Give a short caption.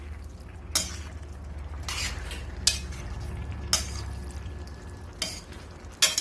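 Metal tongs stirring and tossing eggplant and onion slices in a stainless steel pan, clinking against the pan about a dozen times at irregular intervals. Underneath is the soft sizzle of the soy-sauce mixture simmering.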